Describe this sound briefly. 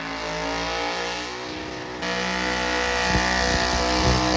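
Car engine held at high revs during a burnout, its tires spinning against the pavement with loud, steady engine and tire noise.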